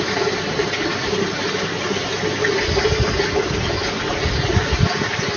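Steady rushing outdoor noise, like running water, with uneven low rumbles from about three seconds in.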